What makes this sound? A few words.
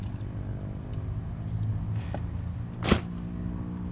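metal parts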